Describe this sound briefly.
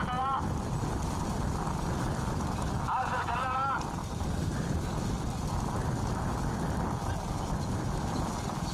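Bullock cart race heard from a motor vehicle running just ahead: a steady engine and road rumble throughout.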